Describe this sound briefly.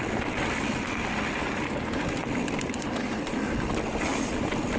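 Giant Trance E+3 electric mountain bike ridden down a trail: a steady rushing riding noise.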